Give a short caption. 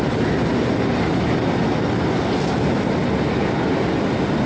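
Steady low rumble of a cargo ship's engines and machinery running during undocking.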